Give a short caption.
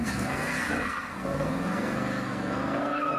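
LS V8 in a Chevrolet Beretta launching hard off a two-step rev limiter set at 3,800 rpm, the engine revving loudly with a wavering pitch as the street tires spin and squeal.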